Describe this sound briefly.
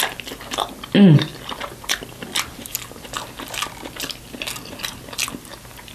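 Close-miked eating: wet chewing and lip-smacking clicks while a mouthful of sauce-covered food is chewed.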